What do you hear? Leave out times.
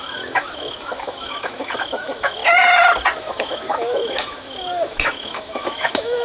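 Domestic chickens clucking.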